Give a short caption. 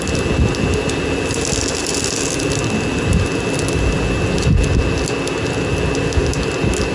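Dumplings sizzling and crackling in hot oil in a nonstick frying pan, with a few low knocks as they are turned with tongs.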